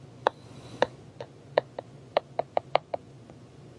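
Stylus tip tapping on a tablet's glass screen while handwriting a word: about ten short, sharp clicks at an uneven pace, coming quicker in the second half.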